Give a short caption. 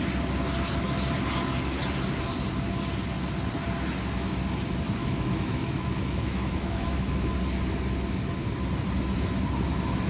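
Allison T56 turboprop engines of taxiing Lockheed P-3K2 Orions running on the ground: a loud, steady drone with a high whine.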